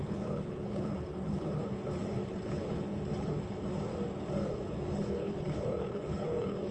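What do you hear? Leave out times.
Kearney & Trecker horizontal milling machine running, its arbor-mounted cutter milling a spline slot along a long steel shaft.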